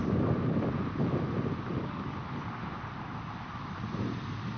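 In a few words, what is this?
traffic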